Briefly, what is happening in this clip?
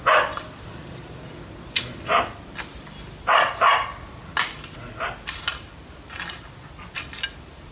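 A dog barking on and off, often two barks in quick succession.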